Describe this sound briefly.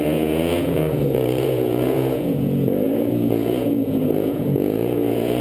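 Small mini dirt bike engine heard from on board, revving up and down over and over as the bike accelerates out of and brakes into tight turns.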